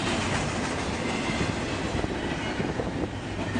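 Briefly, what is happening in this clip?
Loaded double-stack container well cars of a freight train rolling past at speed: a steady loud rumble and roar of steel wheels on rail, with occasional sharp clacks of wheels over rail joints.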